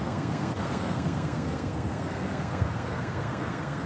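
Steady street background noise with a low rumble, picked up on a phone's microphone.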